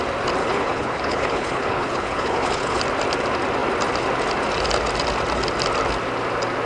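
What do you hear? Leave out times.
Steady tyre and road noise with a low engine hum, heard inside a car cruising at about 55–60 mph on a concrete-paved toll road.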